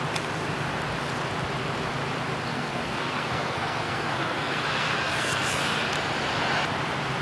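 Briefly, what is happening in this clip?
Steady rush of a swollen river in flood, with a faint low hum underneath.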